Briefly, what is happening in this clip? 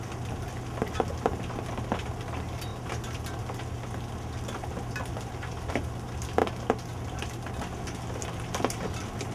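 Hail and rain coming down: a steady hiss dotted with irregular sharp ticks of stones striking the ground and nearby surfaces.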